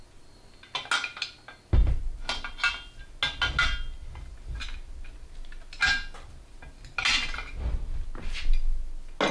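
A string of separate metallic clinks and clanks, several with a short ringing tone, from tools and steel parts as a motorcycle's swingarm pivot axle is worked out of the frame.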